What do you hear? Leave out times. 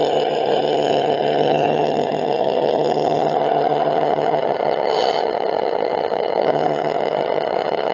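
Engine sound of radio-controlled Scania model trucks, running steadily and growing louder as the log truck comes up close.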